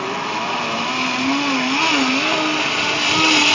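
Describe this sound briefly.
Flying fox trolley wheels running along the steel cable: a continuous whirring hum with a slightly wavering pitch over a hiss, growing steadily louder.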